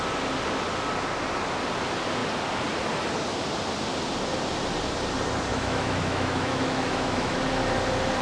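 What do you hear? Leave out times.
Steady rushing of a nearby creek or falls, a constant even noise with no breaks.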